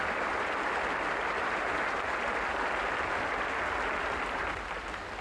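Theatre audience applauding steadily, then fading away near the end.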